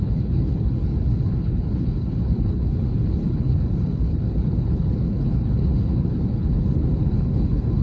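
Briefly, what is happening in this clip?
Steady low cabin rumble of an Airbus A321-231 jet airliner with its IAE V2500 engines during landing.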